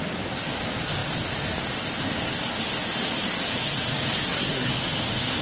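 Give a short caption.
Steady rain falling, an even hiss.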